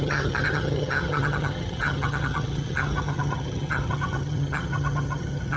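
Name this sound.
bird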